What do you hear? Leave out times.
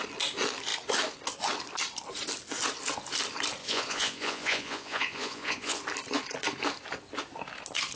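Crispy deep-fried chicken being bitten and chewed: a dense, continuous crackle of breaking batter, with chewing between the bites.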